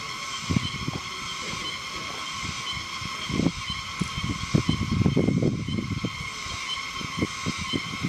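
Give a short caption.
Cicadas droning in a continuous high, steady whine with a slight regular pulse.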